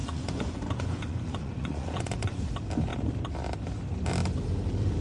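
Low rumble of a car heard from inside the cabin, growing slightly toward the end, with scattered small creaks and clicks and a brief rustle a little past four seconds.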